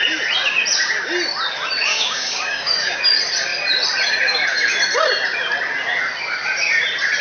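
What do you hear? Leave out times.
Many white-rumped shamas singing at once: a dense, unbroken tangle of overlapping whistles, chirps and rattling phrases with no pause.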